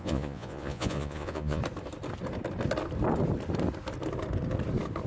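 Kick scooter rattling and clattering as it rolls over bumpy ground, a run of irregular knocks over a low rumble.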